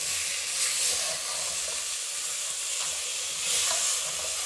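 Tomatoes, crushed garlic and ginger sizzling in oil and spice masala in a pressure cooker pot, stirred with a wooden spoon. A steady frying hiss swells louder with the stirring about a second in and again near the end.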